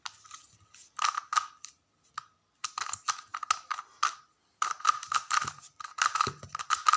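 2x2 plastic speed cube being turned by hand: rapid clacking clicks of its layers in three quick bursts as an OLL algorithm is run.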